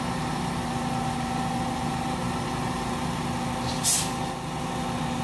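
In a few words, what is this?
crane engine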